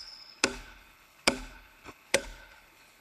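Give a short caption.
A wooden stake being driven into the ground with a short log swung as a hand mallet.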